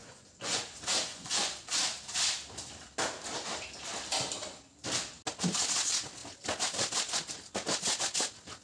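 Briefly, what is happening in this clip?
Laundry being scrubbed by hand on a tiled floor.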